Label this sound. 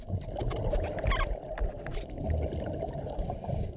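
scuba bubbles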